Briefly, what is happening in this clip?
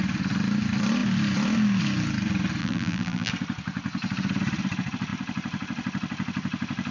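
A few sharp clicks.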